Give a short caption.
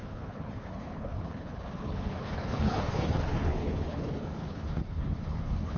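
Heavy trucks driving past on a highway, engine and tyre noise swelling and fading as each one goes by.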